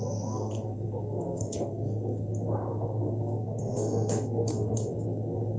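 Onion, curd and spice mixture sizzling softly in a pan, with scattered crackles and small clicks as raw chicken pieces are dropped in, over a steady low hum.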